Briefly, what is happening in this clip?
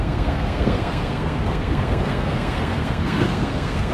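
Whitewater rapids and a waterfall on a river in high flood: a steady, loud rush of churning water.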